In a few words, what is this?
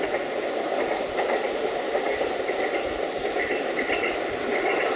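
train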